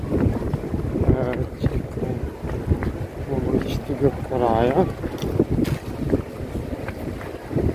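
Wind buffeting the microphone as a steady low rumble, with snatches of people's voices over it; one voice rises and falls about four and a half seconds in.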